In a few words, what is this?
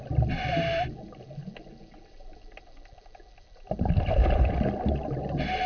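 diver breathing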